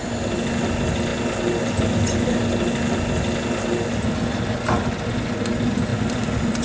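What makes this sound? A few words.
factory machinery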